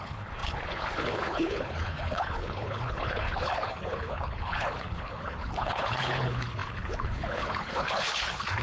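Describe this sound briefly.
Gumboots sloshing and splashing through shallow water and mud at a river's edge.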